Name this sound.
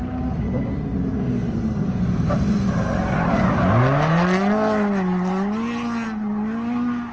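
car engine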